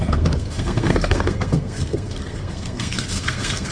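Paper wrapping rustling and crinkling as it is handled, a dense run of small crackles.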